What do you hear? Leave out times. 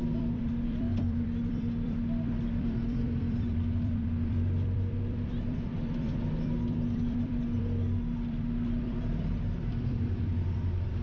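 Massey Ferguson tractor engine running steadily under load, heard from inside the cab while it tows a manure spreader beside a forage harvester at maize silage harvest.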